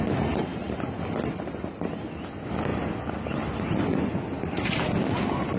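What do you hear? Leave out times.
Fireworks and firecrackers going off all over a city.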